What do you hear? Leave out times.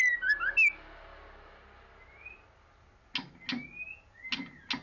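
White-rumped shama singing.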